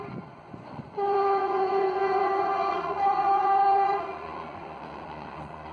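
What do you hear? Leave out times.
Indian Railways WAP-4 electric locomotive's horn.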